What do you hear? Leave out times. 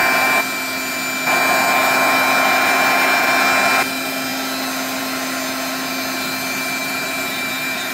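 Craft heat gun blowing hot air to dry wet paint stain on a card, switched on and off in bursts.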